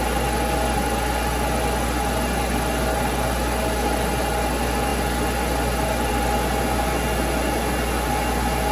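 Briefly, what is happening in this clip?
Kellenberger Kel-Varia UR 175 x 1000 CNC universal cylindrical grinder running through a plunge-grind cycle, its grinding wheel spindle turning and its coolant pump motor on with no coolant: a steady machine hum with a faint held whine.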